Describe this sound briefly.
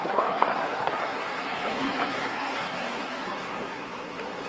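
Sea waves washing onto the shore in slow surges.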